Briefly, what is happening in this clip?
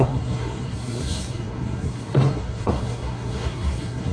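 Spatula beating a thick, sticky yeast batter in a mixing bowl: soft stirring and scraping.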